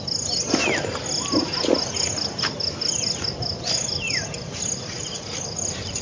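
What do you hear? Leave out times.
Insects chirping in rapid pulsing trains over a steady high-pitched whine, with short falling chirps now and then.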